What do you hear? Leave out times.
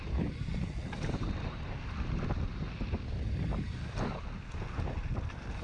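Wind buffeting an action camera's microphone during a fast downhill mountain-bike run. Under it are a continuous rumble of tyres on gravel and frequent rattles and knocks from the bike over bumps.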